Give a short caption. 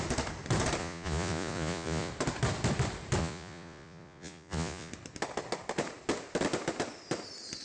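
Consumer fireworks fired from the ground close by: rapid runs of sharp bangs and pops as multi-shot cakes send shots skyward, broken by stretches of high hissing crackle.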